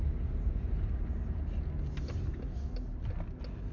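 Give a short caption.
Car cabin with a low engine and road hum.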